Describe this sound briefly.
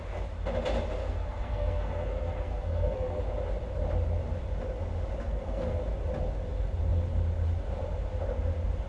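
Alex regional passenger train running along the line, heard from on board.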